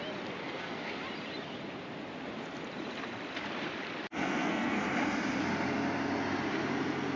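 Flowing water and light surf. After a cut about four seconds in, it grows louder and a small motorboat's engine runs steadily as the boat passes.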